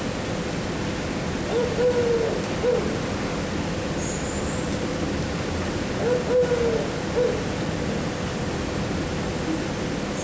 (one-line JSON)
{"title": "Corniglia, hostel - wake up call", "date": "2014-09-07 06:37:00", "description": "morning quietness in the village torn by the rooster call. pigeons hooting in the background. sooner or later the freezer units of a nearby shop had to kick in.", "latitude": "44.12", "longitude": "9.71", "altitude": "78", "timezone": "Europe/Rome"}